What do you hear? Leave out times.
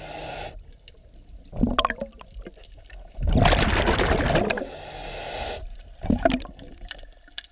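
Diver's regulator heard underwater.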